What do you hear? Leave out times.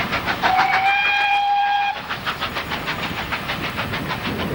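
GWR Hall class 4-6-0 steam locomotive No. 4920 Dumbleton Hall hauling a passenger train, its exhaust beats rapid and even, fading gradually as it draws away.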